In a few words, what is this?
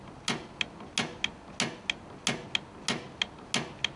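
piezo igniter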